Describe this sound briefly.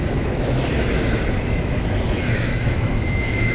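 A train passing: a loud steady rumble with scattered wheel clicks.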